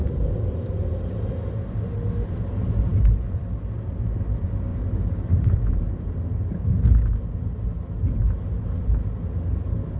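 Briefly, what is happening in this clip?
A car's engine and tyres rumbling low and steady, heard from inside the cabin while driving, with a few sharp knocks from bumps in the road.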